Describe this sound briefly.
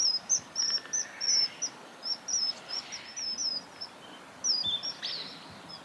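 Common kingfishers calling.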